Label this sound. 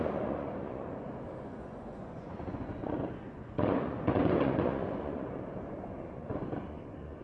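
fireworks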